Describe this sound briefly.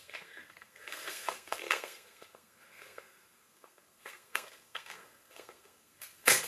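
Paper and thin card rustling and crinkling in short bursts as a folded booklet is opened and a gift card handled.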